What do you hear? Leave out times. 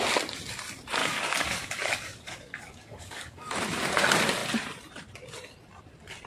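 Leaves and twigs rustling in irregular bursts as yanang vines are pulled by hand from young trees and their leaves stripped off.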